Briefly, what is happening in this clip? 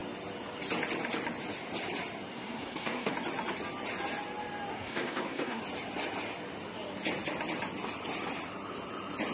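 Automatic corrugated paperboard partition assembly machine running: a steady mechanical noise.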